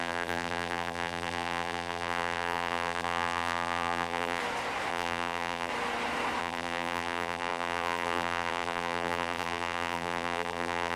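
Running sound inside a JR 205 series 5000-subseries electric train: a steady rumble of wheels on rail. Over it sits the whine of the Toyo IGBT VVVF inverter and its traction motors, several tones that fade in and out and shift in pitch.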